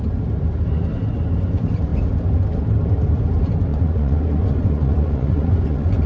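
Steady low rumble of road and engine noise inside the cab of a moving vehicle at cruising speed.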